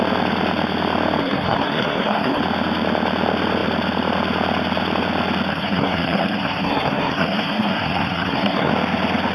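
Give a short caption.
Single-engine floatplane's piston engine running steadily while the plane taxis on the water.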